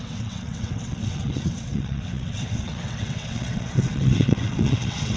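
Tractors running in the distance as they sow a field, under a low, gusty rumble of wind on the microphone that swells louder about four seconds in.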